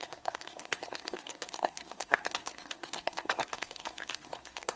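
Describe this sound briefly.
Small water-filled plastic fruit shapes squeezed and rubbed between the fingertips close to the microphone, giving a dense, irregular patter of soft clicks and crinkles.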